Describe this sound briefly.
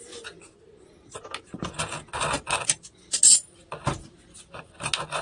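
Insulated wire being pulled with water-pump pliers through a wooden stripping block: irregular metallic clicks, clinks and scrapes of the pliers and wire.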